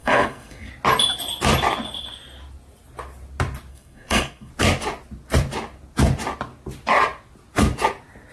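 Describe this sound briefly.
Kitchen knife slicing a red pepper into rings on a plastic cutting board.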